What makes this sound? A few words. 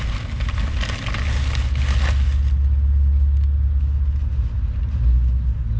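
plastic bag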